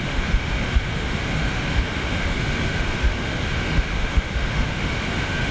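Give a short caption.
Wind buffeting the microphone in uneven low gusts over small waves washing in over the shallow sand, with a faint steady high whine underneath.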